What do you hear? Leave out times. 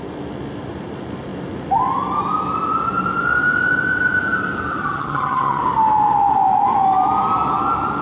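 Fire truck siren.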